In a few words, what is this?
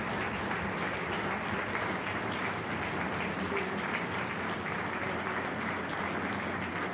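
applause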